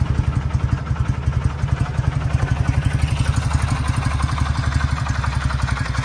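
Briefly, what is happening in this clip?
Engine of a 1989 Subaru Sambar kei fire truck idling steadily with an even, rapid low pulse.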